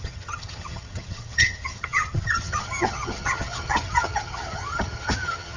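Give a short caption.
Three-week-old rough collie puppies squeaking and whimpering in a rapid run of short, high calls as they jostle and nurse, with some lower grunting calls and a few soft thumps.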